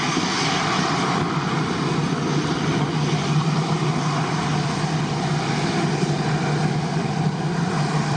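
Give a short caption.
Airliner engines at close range.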